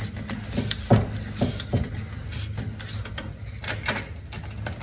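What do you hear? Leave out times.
Hand wrench and bolts clinking against the stock driveshaft's rear flange as the flange bolts are worked loose, in irregular metallic clicks and clinks.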